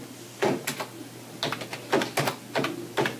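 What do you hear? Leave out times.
Typing on a computer keyboard.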